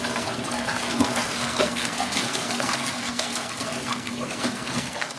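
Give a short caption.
Wash tub of a Kuppet twin-tub portable washing machine agitating a load of towels: motor hum and water sloshing.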